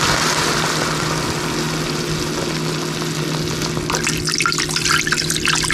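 Water poured into a hot stainless steel pot of sautéed onions: a sizzling hiss that dies away over the first few seconds, then splashing as the stream lands in the water from about four seconds in. A faint steady hum lies underneath.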